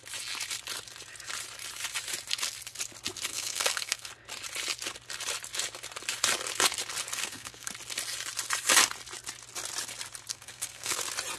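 Clear plastic wrapping crinkling and rustling as hands pull it off a pack of thermal paper rolls, in irregular crackles with one louder crackle near the middle.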